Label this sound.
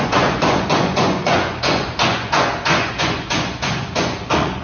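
knocking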